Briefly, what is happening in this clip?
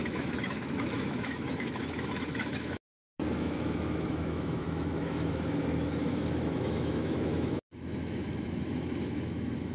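Diesel engine and threshing machinery of a rice combine harvester running steadily, with the engine of a tracked farm cart alongside.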